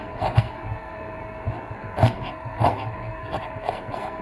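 Kitchen knife slicing a red onion on a wooden cutting board: faint, irregular taps of the blade reaching the board.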